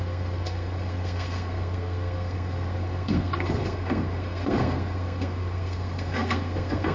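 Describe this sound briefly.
Ferrari 458 rear bumper cover being handled and fitted by hand.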